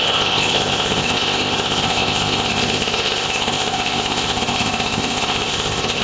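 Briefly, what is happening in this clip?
Small outboard motor idling steadily.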